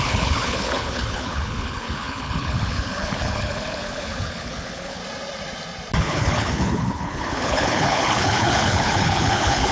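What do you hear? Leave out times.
Electric drive motors and gearboxes of a 1/10-scale RC Jagdpanther tank whining, rising and falling in pitch as it drives through deep snow, over a low rumble.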